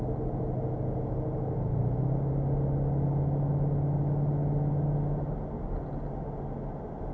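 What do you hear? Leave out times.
Skoda Octavia RS 2.0 TDI four-cylinder diesel heard from inside the cabin while driving, a steady drone over tyre and road noise.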